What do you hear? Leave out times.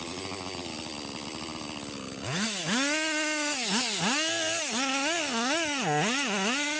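Gasoline chainsaw cutting into a large tree trunk, its engine pitch rising and dipping as the chain bites under load.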